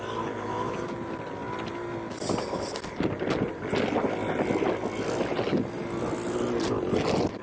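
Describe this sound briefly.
Suzuki DR-Z400SM's single-cylinder four-stroke engine running under a rider, its note rising and falling several times as the throttle is opened and closed.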